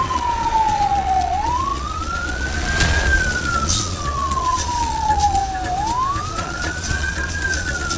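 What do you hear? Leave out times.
Emergency vehicle sirens wailing over a low engine rumble.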